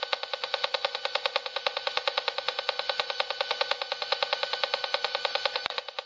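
Handheld RF radiation meter's speaker turning a WiFi signal into a rapid buzzing pulse, about ten pulses a second, the beacon rhythm of a WiFi access point. The pulsing drops in level about five and a half seconds in.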